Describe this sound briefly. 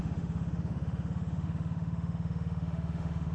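A 1943 Royal Enfield WD/CO's 350cc overhead-valve single-cylinder engine running under way.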